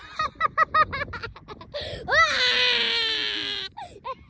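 A boy laughing in quick, even ha-ha-ha syllables, then letting out one long, shrill, rasping scream a little over two seconds in that lasts about a second and a half, then laughing again.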